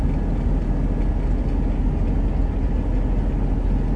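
Inside the cab of a heavy truck cruising on a highway: a steady low engine drone mixed with road noise, unchanging throughout.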